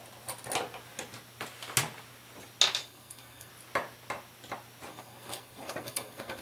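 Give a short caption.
Irregular clicks, scrapes and small metallic clinks of a screwdriver working on an electrical outlet, as the cover plate and receptacle screws are undone and the outlet is taken apart.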